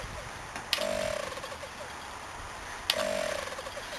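Opened hermetic reciprocating fridge compressor running on a high-start-torque relay and 60 µF start capacitor, with a steady low mechanical hum. A sharp click, followed by a brief tone of about half a second, comes about a second in and again about three seconds in.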